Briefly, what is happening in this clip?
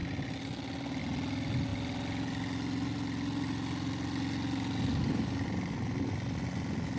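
Parsun 2.5 hp four-stroke single-cylinder outboard motor running at low speed.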